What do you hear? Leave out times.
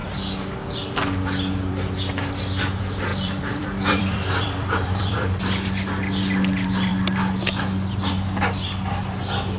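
Outdoor ambience of small birds chirping repeatedly throughout, over a low steady hum.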